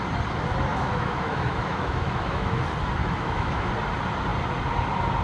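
Interior running noise of a TriMet MAX light-rail car under way: a steady rumble and rush of wheels on rail, with a faint steady whine.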